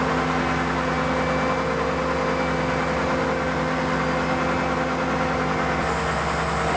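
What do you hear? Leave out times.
Fendt IDEAL 7T combine harvester running.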